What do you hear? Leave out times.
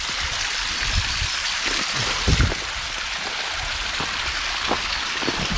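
Steady rushing of a mountain stream, with scattered low thuds.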